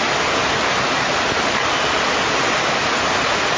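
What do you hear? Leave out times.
Steady rushing of a shallow, rocky creek running over stones.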